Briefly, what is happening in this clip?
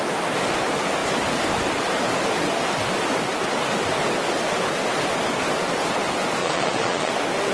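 River rapids rushing over rocks: a steady, loud wash of whitewater.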